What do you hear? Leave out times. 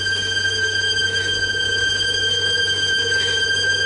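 A steady, high-pitched tone held without a break, with a fainter lower hum beneath it.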